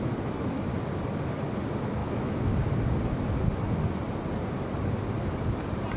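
Ocean surf rushing steadily, an even noise with no distinct events.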